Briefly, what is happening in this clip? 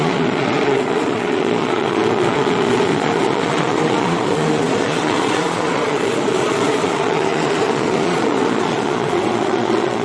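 A pack of 305 sprint cars racing, several 305-cubic-inch V8 engines running hard together as one continuous blare, its pitch wavering slowly up and down as the cars circle the track.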